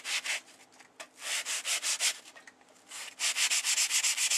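Coarse foam sanding block rubbed back and forth along a rusty steel bow saw blade, dry-sanding off the rust. A few strokes with short pauses, then quicker, even strokes from about three seconds in.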